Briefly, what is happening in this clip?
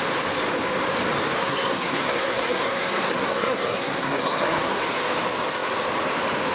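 Freight train of tank cars rolling past close by.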